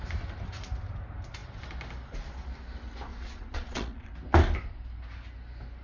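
Aluminium-framed glass entrance door being opened and let swing shut, with scattered clicks and knocks over a low rumble and one loud thump about four and a half seconds in as the door closes.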